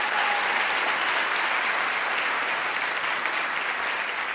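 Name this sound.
applause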